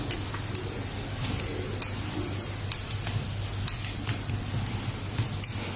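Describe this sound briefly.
A metal 3.5 mm crochet hook working turquoise cotton cord into a foundation chain.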